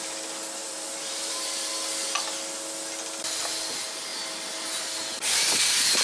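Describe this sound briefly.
Woodworking shop machinery: a steady machine hum with scraping noise and a few clicks.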